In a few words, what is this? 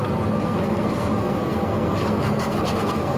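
pen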